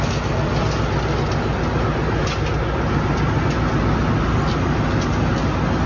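Steady drone of running machinery in a ship's engine room, with a low hum, and a few faint light clicks over it.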